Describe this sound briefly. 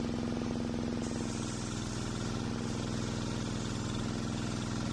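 Homemade circular sawmill running steadily while its large blade rips an old waru (sea hibiscus) log lengthwise into boards.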